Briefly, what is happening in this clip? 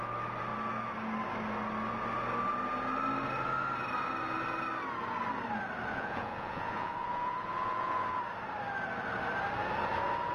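Caterpillar 651B scraper's diesel engine running under load as the scraper drives off the dolly, with a whine that rises and falls in pitch several times.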